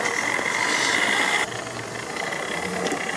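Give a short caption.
RC rock crawler running on its brushed electric motor: a gear-drivetrain whine that comes and goes with the throttle, with grit and small stones crackling under its Pro-Line Hyrax tyres as it crawls over sand and rock.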